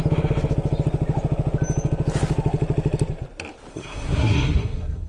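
Motorcycle engine idling with a rapid, even pulse, then switched off about three and a half seconds in, the running stopping abruptly. A brief rustle follows.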